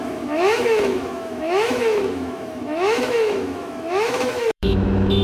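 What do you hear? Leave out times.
Kawasaki ZX-10R's inline-four engine revved while standing, about nine quick throttle blips, each rising and falling in pitch. After a cut, the bike is ridden flat out.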